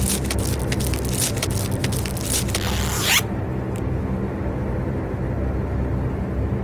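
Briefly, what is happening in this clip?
Red gift wrap crinkling as a present is unwrapped, with a zipper drawn open on a glasses case.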